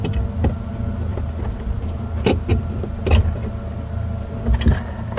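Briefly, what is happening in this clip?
A handful of light clicks and knocks from a small plastic fuse and wiring connector being handled behind a truck's dashboard, over a steady low hum.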